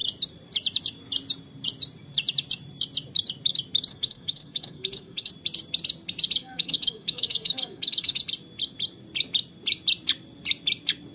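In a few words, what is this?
shrike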